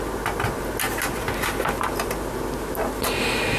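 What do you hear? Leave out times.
Small sharp clicks and taps from a turned-pin IC socket being handled and pressed against a circuit board's chip holes. There are about a dozen irregular light clicks.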